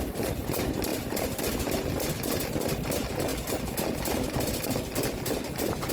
Sound effects > Objects / House appliances
Shopping cart wheels rolling. Recorded at Lowe's.